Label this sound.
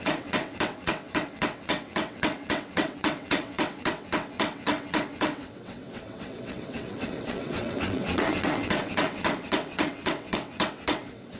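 power hammer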